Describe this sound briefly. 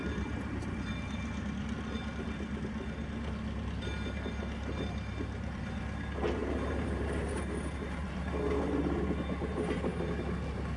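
Engine of the 1943 Plymouth No. 9 locomotive running steadily as it shoves a passenger coach slowly along the track.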